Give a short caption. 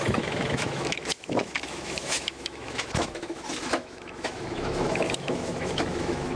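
Iseki Geas NTA340 tractor's diesel engine running, with scattered clicks and knocks.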